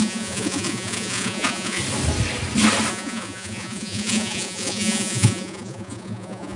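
Tamarind kuzhambu heating in a pot on a gas burner, a steady hissing and bubbling as it comes up to the boil. It swells louder for a moment about three seconds in and again about five seconds in.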